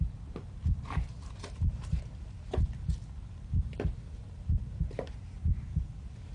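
Steady low thumping, the strongest beats coming about once a second with lighter beats between, like a heartbeat, mixed with sharper taps.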